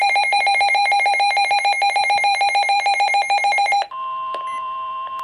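A weather alert radio's own alarm beeping rapidly at a high pitch for about four seconds, then switching to the steady NOAA Weather Radio warning alert tone played over the broadcast. The alarm signals that a warning message is about to be read.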